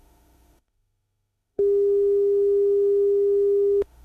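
Steady, mid-pitched pure reference tone (line-up tone) that starts about two seconds in and cuts off abruptly. It is the audio calibration tone laid down with the slate at the head of a broadcast videotape.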